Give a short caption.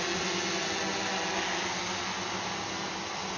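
DJI F550 hexacopter's six motors and propellers buzzing in a hover, the pitch wavering as the motors keep adjusting.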